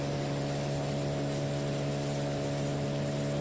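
Mercury 15 hp outboard motor running steadily under way, pushing a 6-metre aluminium boat loaded with about 330 kg. It makes an even, unchanging drone.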